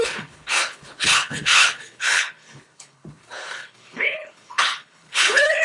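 Young men making imitation animal noises while play-fighting: a rapid string of loud growls and yowls, about two a second, some rising and falling in pitch.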